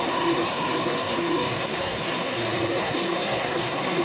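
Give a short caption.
Lockheed C-5 Galaxy's four turbofan engines running as the transport taxis. A loud, steady jet noise carries a high, even whine throughout.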